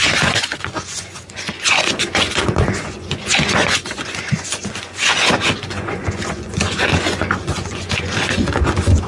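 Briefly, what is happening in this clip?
Glossy pages of a K-pop album photo book being turned by hand: irregular paper swishes and rustles.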